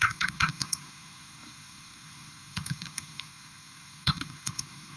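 Computer keyboard keys clicking faintly as text is typed: a quick run of about half a dozen keystrokes in the first second, a pause, then a few more keystrokes just past four seconds in.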